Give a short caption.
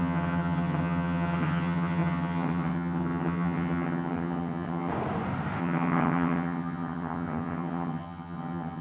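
Four Kawasaki T-4 jet trainers in diamond formation passing overhead.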